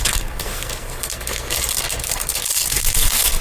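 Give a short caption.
Trading-card packaging being opened by hand: cellophane wrap and a foil pack wrapper crinkled and torn, with scattered sharp crackles.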